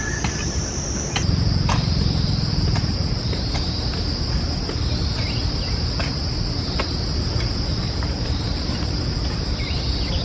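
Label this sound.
insects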